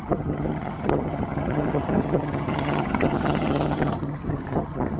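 Wind buffeting a handheld camera's microphone, a steady low rumble with scattered knocks and bumps.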